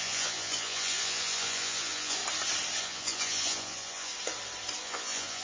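Chopped tomatoes and onions frying in oil in a kadai, sizzling steadily, while a slotted spatula stirs them with scattered scraping clicks against the pan.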